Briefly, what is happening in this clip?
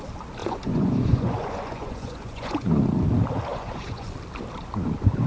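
Small boat on calm water: soft splashes and knocks against the hull, with a few light clicks and faint wind.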